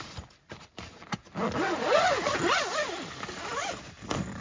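Zipper on the canvas door of a Wild Land rooftop tent being pulled closed. Starting about one and a half seconds in, it makes a series of short rasping strokes, each rising and falling in pitch.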